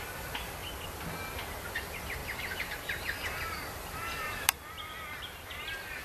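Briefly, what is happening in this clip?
Many birds chirping and calling over a steady low rumble.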